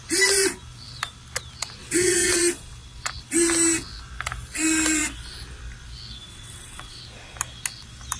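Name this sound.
winch motor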